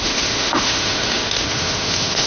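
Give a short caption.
Pig intestine sizzling on a flat stone heated over a wood fire: a steady hiss with scattered sharp pops and crackles from the fat and the burning wood.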